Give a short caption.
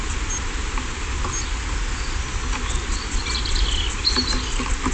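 Rain dripping and pattering: scattered single drops ticking irregularly over a low steady rumble.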